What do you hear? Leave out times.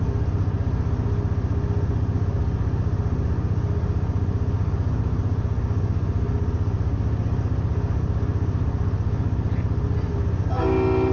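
A class diesel locomotive running steadily, heard from inside its cab as a constant low engine drone.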